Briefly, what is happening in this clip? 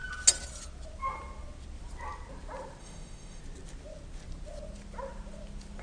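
Short animal calls repeating irregularly over a steady low hum.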